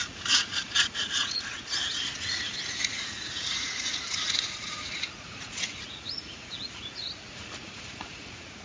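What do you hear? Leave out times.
Steel concrete edging tool scraping and rubbing along the edge of still-wet concrete in faint, irregular strokes as the top corner of the wall is rough-rounded.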